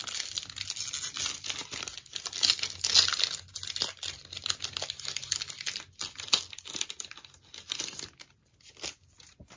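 Wrapper of a Topps 2022 Opening Day baseball card pack crinkling and tearing as it is opened by hand. A dense crackle goes on for most of the time, then thins to a few light rustles and clicks over the last couple of seconds.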